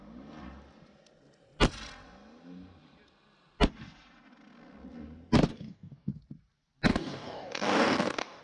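Consumer firework cake (Winco Ninja Star, 12 shots) firing its last tubes: a sharp launch bang about every two seconds, four in all, with a few small pops after the third. The last shot is followed by a loud, hissing burst lasting about a second and a half.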